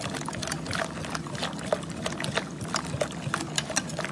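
Wire whisk beating a thin, frothy besan batter in a bowl: wet sloshing with quick, irregular clicks of the wires against the bowl. It cuts off suddenly near the end.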